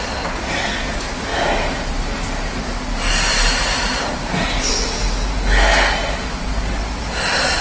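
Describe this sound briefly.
A woman's faint breathing.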